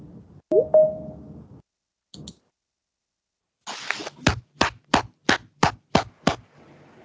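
A single person clapping close to a microphone, about seven claps at roughly three a second, as applause at the end of a talk.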